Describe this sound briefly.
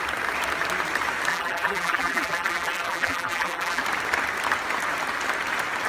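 A large audience clapping steadily and continuously, starting abruptly: a standing ovation.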